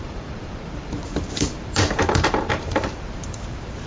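Tabletop paper-craft handling: a scattered run of sharp clicks and taps as double-sided tape is pressed onto card and scissors are picked up, loudest about two seconds in.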